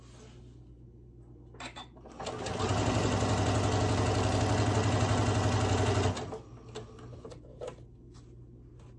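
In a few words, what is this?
sewing machine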